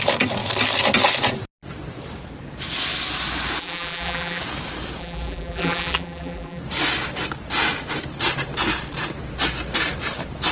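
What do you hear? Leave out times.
Hands squeezing and stretching fluffy slime, close to the microphone: fast, uneven crackling and clicking.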